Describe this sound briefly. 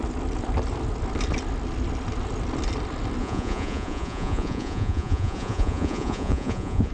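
Mountain bike rolling along a dirt forest trail: steady tyre noise and rattling from the bike, with occasional sharp knocks, under heavy wind rumble on the microphone.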